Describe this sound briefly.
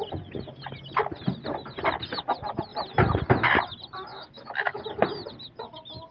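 Chickens calling: a hen clucking among chicks peeping, many short calls in quick succession.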